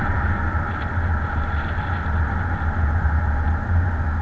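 Steady low rumble of a car driving: engine and road noise, with a few faint light clicks.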